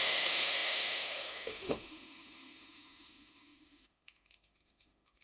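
Hot ghee tempering with mustard seeds, red chilli and curry leaves tipped from a small ladle into the curry, hissing and sizzling at once, then dying away over about four seconds. A short knock about two seconds in.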